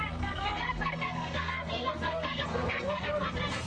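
Several voices talking and calling out over one another, with a steady low hum underneath.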